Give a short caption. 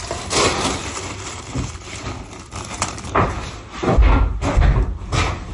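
Handling sounds of hair-dyeing supplies being worked with.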